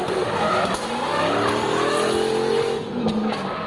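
Drift car engine revving hard as the tyres screech through a slide, the engine pitch rising and falling about halfway through.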